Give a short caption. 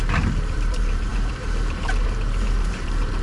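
A boat's outboard motor running steadily, with a constant low drone underneath.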